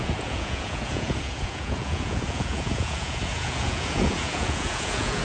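Steady wet city street noise in winter rain: a hiss of rain and traffic on wet roads, with some wind on the microphone.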